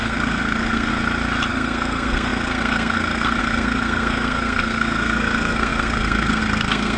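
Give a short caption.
Allis-Chalmers HB-112 garden tractor engine running steadily under load while its front rotary broom sweeps snow, with a constant high whine over the engine note.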